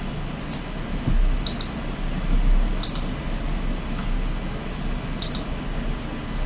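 Computer mouse clicking: five short clicks, most of them quick double clicks, spaced a second or so apart, with a couple of low bumps in between.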